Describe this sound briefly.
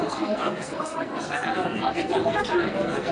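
Many people talking at once in a room: the indistinct chatter of a small audience and band.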